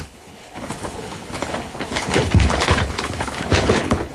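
Paper gift bags and their contents being rustled and handled, with a few sharp knocks and thuds. The loudest comes about two and a half seconds in and another near the end.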